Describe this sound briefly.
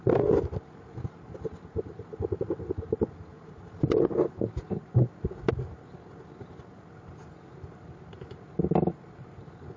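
Two wooden blocks of a finned corner joint handled on a wooden tabletop: scattered knocks and clatters as the pieces are pushed together, pulled apart and set down, with a quick run of light rattling taps in between and a few sharp clicks.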